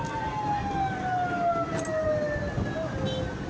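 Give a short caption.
A siren wailing.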